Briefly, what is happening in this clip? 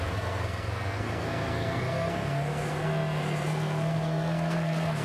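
Polaris RZR Trail S 1000 side-by-side's twin-cylinder engine running as the machine pulls away, heard from its open cab.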